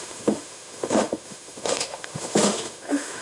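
A few short, scattered rustles and bumps close to the microphone, about five in all with quiet between: handling noise.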